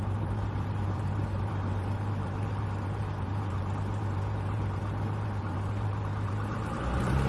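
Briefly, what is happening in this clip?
Single-engine light airplane's piston engine and propeller, heard from inside the cabin, running steadily at low power.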